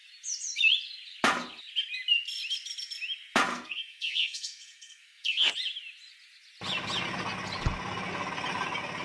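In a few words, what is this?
birds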